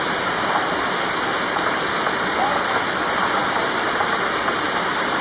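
Steady rainfall: a dense, even hiss of rain with individual drops heard as faint ticks.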